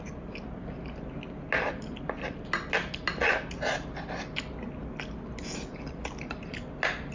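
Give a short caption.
Close-miked mukbang eating sounds: a spoon scraping and clinking on a dish, and biting and chewing into crispy fried food with irregular crunches and wet chewing.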